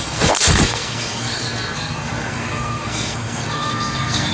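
Driver striking a golf ball off the tee: one sharp, loud crack about half a second in, followed by a steady engine hum.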